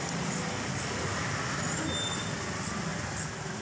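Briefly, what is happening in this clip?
Road traffic noise.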